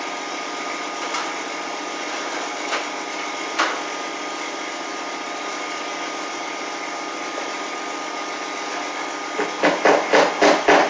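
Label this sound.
hammer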